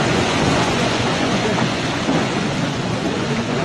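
Steady rushing of a landslide torrent: muddy floodwater and debris pouring down a wooded hillside.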